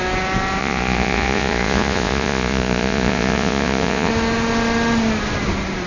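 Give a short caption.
60cc Mini kart two-stroke engine heard onboard at speed.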